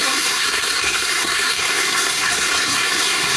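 Audience applauding: steady, even clapping from a large crowd.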